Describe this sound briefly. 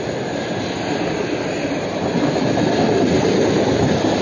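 ED4M electric multiple unit pulling in alongside a platform: wheel and running noise swells as the cars come past.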